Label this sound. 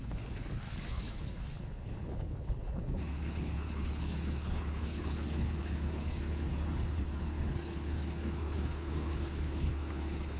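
vehicle engine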